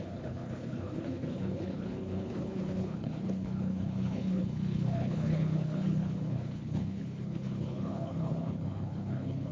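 People's voices over a steady low drone, which gets louder in the middle.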